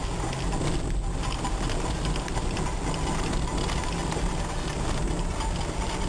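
Mazda Bongo camper van on the move, heard from inside the cab: a steady engine note with tyre and road noise as it rolls slowly over gravel.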